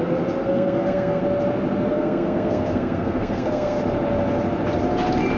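Proterra ZX5 battery-electric bus heard from inside the cabin, its electric drive motor whining and rising in pitch as the bus speeds up, then holding nearly steady, over road rumble.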